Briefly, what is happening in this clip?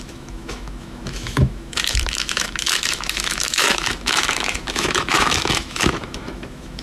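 Foil wrapper of a 2020 Panini Mosaic football card pack crinkling and tearing as it is ripped open by hand, in irregular bursts.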